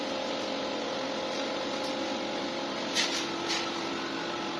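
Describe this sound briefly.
A steady mechanical hum made of several unchanging tones over a constant whir, with a few light clicks and taps over it.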